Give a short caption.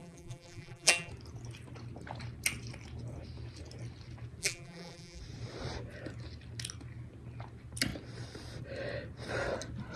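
A person chewing instant noodles close to the microphone.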